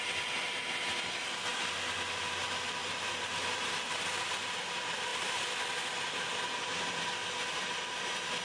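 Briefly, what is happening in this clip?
Vacuum cleaner running steadily with a constant whine while its hose nozzle sucks spotted lanternflies off a tree trunk.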